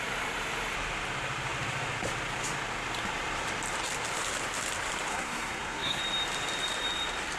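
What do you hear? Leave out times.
Paper and cardboard rustling and crinkling as slippers are handled in their boxes.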